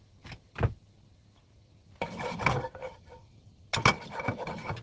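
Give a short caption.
A wooden spoon tapping and clicking against a bowl as beaten egg with chopped wild chives is stirred, a quick run of light clicks.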